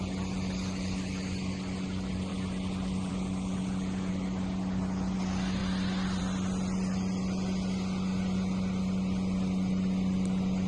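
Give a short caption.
Floodwater rushing over a road, a steady loud noise of running water.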